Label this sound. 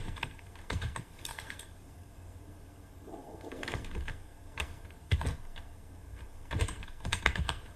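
keyboard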